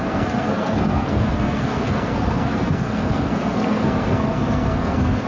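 Outboard motor of a small boat running steadily under way, with water rushing against the hull and wind on the microphone.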